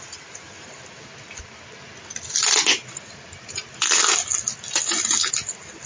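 Brown packing tape being ripped by hand off a cardboard parcel: two loud tearing rips, about two and a half and three and a half seconds in, then several shorter crinkling tears.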